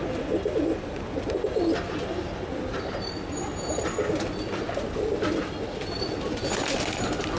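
Domestic pigeons cooing in low, repeated calls, with a short, louder burst of noise about six and a half seconds in.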